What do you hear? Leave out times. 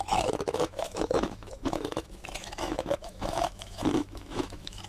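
A person biting and chewing white, opaque frozen ice close to the microphone, crunch after crunch without a pause.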